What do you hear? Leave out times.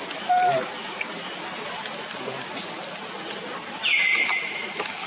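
Steady high-pitched insect drone.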